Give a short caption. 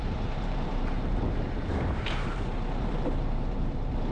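Steady, loud rumble of wind buffeting the microphone in blowing snow.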